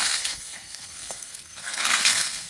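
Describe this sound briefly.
Scythe fitted with a wooden grain cradle cutting through dry standing wheat.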